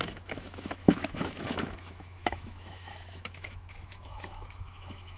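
Crucian carp being handled as the catch is laid out: irregular knocks, taps and rustling, busiest in the first two seconds, with a sharp knock about a second in.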